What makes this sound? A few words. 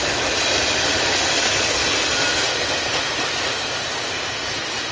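freight train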